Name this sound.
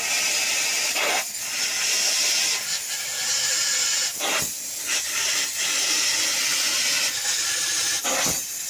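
hiss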